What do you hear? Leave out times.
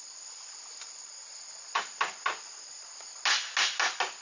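Sharp tool strikes on bamboo, coming irregularly in quick clusters with short pauses, as in hammering or chopping during building. A steady high insect drone runs underneath.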